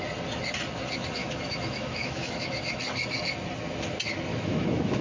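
Spatula scraping across a flat dosa griddle in quick repeated strokes as a masala dosa is loosened and folded, then one more scrape about four seconds in.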